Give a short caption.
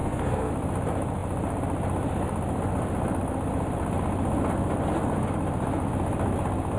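Horizontal single-cylinder diesel engine running steadily, belt-driving a coconut husk decorticator.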